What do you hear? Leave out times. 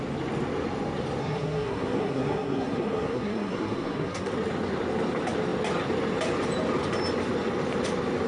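A steady low mechanical drone that grows slowly louder, with a few sharp clinks as an aluminium stepladder is lifted up out of a manhole, and two short hisses later on.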